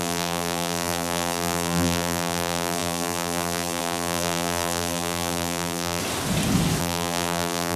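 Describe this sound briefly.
Heavy thunderstorm rain pouring steadily onto a concrete patio and swimming pool.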